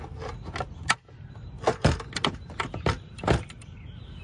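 Needle-nose pliers prying and twisting a knockout out of a Tork TU40 timer's plastic enclosure: a string of irregular sharp clicks and snaps of hard plastic, loudest about two and three and a half seconds in.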